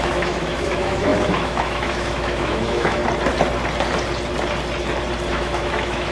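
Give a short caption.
A spoon stirring and scraping mashed potato salad in a plastic mixing bowl, with a few soft knocks, over a steady hiss.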